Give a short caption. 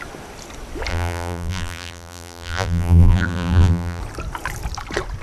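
Canoe paddle strokes in calm lake water: the paddle pulls through the water a few times, with small drips and splashes between strokes.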